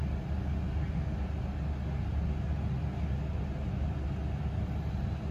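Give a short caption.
Steady low rumble of a double-decker bus's engine and running gear, heard from inside on the upper deck while the bus stands in traffic.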